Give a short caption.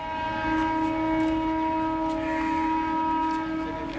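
Empty container flat wagons of a freight train rushing past close by, a loud steady rumble and clatter of wheels on rail.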